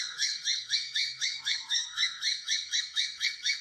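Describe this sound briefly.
Cockatiel whistling a rapid, evenly pulsed trill at a steady high pitch.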